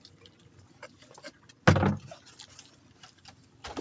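Small clicks and taps of a meal being eaten by hand at a table, with one loud thump about two seconds in and a smaller one near the end.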